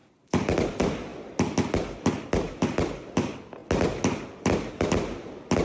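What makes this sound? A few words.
fireworks cake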